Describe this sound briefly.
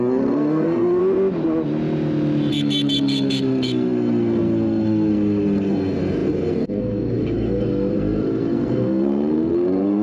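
Sport motorcycle engine heard from the rider's seat, revving up and down as it rolls through slow city traffic.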